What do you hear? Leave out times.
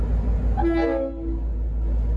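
V/Line N class diesel locomotive (EMD 12-cylinder two-stroke) under power pulling away, its steady low rumble growing louder as it approaches.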